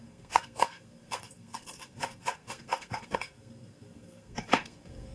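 Kitchen knife chopping fresh dill on a wooden cutting board: a run of about a dozen quick, sharp taps of the blade on the board, a short pause, then two more taps about a second before the end.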